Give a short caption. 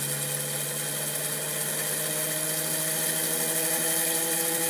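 Small gyroscope's brass rotor spinning in its gimbal, a steady whirring hum that slowly rises in pitch and grows louder as the rotor speeds up.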